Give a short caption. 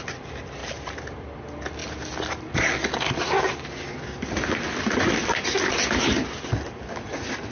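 Vacuum-sealed plastic steak packs and a cardboard box being handled: plastic crinkling and rustling.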